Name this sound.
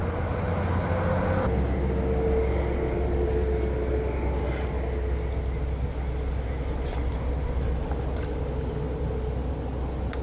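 ambient noise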